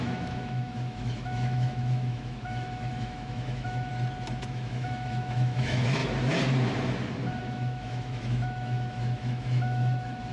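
1987 Ford Mustang's engine idling steadily, heard from inside the cabin, with a dashboard warning tone repeating about once a second.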